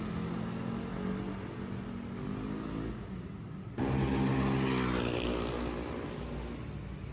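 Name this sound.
road traffic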